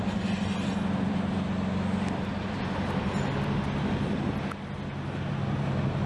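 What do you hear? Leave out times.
Diesel switcher locomotives running past with a train of container cars.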